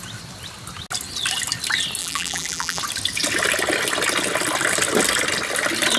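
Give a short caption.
Water splashing and trickling.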